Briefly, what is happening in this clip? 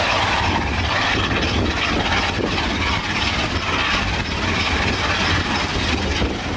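Three-cylinder Peppercorn A1 Pacific steam locomotive 60163 Tornado working hard up Shap with a railtour.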